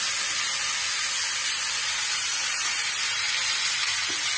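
Round potato slices frying in oil in a pan: a steady sizzle.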